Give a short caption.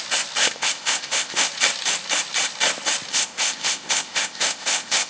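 Fleischmann 135/2 toy stationary steam engine running, its exhaust giving a steady rhythm of hissing puffs.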